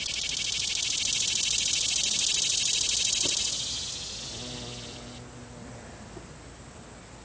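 Male annual cicada singing, its timbals buckling hundreds of times a second to make a rapid, clicking buzz. The call swells over the first few seconds, then fades away about four to five seconds in.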